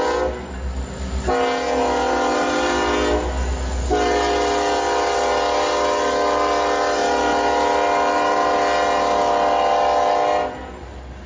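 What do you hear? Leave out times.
Lead EMD SD70ACe diesel locomotive of a coal train blowing its air horn in four blasts, long, long, short, long: the grade-crossing signal. A steady low rumble from the locomotives' diesel engines runs under the horn as the train passes.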